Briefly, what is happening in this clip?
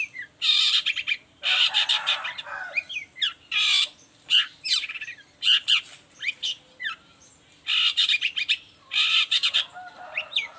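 Long-tailed shrike (cendet) singing in bursts of rapid, varied chirping and whistled notes, mixed with noisier chattering phrases.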